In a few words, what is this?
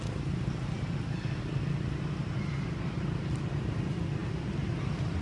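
motor, monkey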